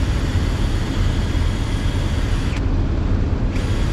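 Wind buffeting the microphone on an open boat offshore: a loud, steady rush with a deep, unsteady rumble underneath. The high hiss drops away for about a second just past the middle.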